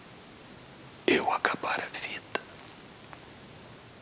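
A man's breathy, whispered gasps and exhalations, starting a little over a second in and lasting about a second, ending with a small click. They are acted as a dying man's last breaths; otherwise near silence.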